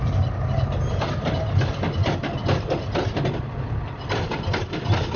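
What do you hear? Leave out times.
Star 266 army truck's diesel engine being tow-started because its batteries are dead.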